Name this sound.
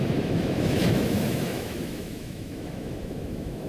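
ocean waves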